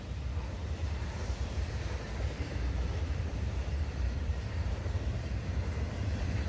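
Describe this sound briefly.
Florida East Coast Railway freight train's double-stack intermodal container cars rolling past at speed: a loud, steady low rumble of wheels on rail with scattered sharp clicks.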